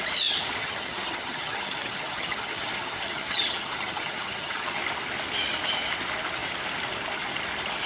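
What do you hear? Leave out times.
Small stream trickling and splashing over rocks, steady throughout.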